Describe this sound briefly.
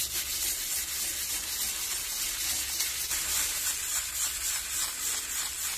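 Small wire brush scrubbing rust off a steel knife blade and handle in soapy foam, in rapid back-and-forth strokes.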